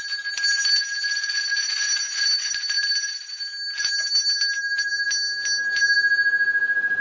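Small handheld metal bell, kept as a call bell for summoning help, shaken rapidly for about four seconds, then struck a handful of separate times; the last stroke, about five and a half seconds in, is left to ring out and fades slowly with a wavering tone.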